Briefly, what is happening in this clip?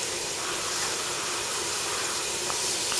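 Hot chocolate being sipped from a mug: a few short, faint slurps over a steady background hiss.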